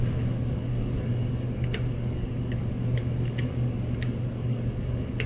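Computer keyboard keys being typed at a slow, uneven pace, about seven separate keystroke clicks, over a steady low hum.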